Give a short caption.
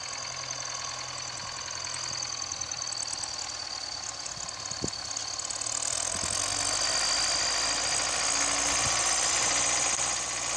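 MTZ-82 tractor's four-cylinder diesel engine running as it pulls a cultivator through tilled soil, growing steadily louder as it approaches.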